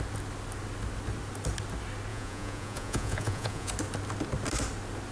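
Computer keyboard keys being typed in scattered, irregular strokes while code is edited, with one louder keystroke near the end.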